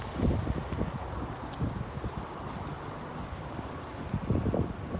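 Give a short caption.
Wind buffeting the microphone outdoors, heard as irregular low rumbling gusts and thumps.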